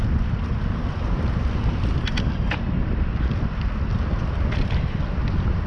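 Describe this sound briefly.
Wind buffeting a bicycle-mounted GoPro's microphone as the bike rolls along at riding speed, a steady low rumble.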